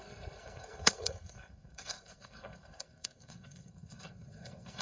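Split firewood knocking against a steel campfire ring as pieces are laid on the fire: a few sharp knocks, over a low steady rumble. A brief steady pouring sound at the start stops about a second in.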